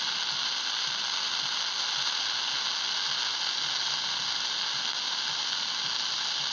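Shortwave receiver static: a steady hiss from an open channel with no signal on it, and one short click about five seconds in.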